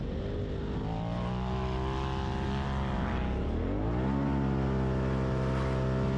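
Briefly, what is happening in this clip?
Side-by-side UTV engine running under changing throttle while driving on sand, its pitch rising and falling repeatedly.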